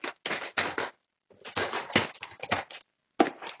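Small objects being handled and set down on a table: a string of short knocks and rustles, with two brief pauses.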